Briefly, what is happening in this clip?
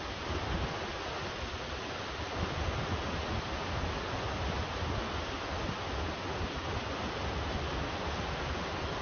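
Glacier-fed Kennicott River rushing steadily, a constant broad roar of water with a deep low rumble underneath.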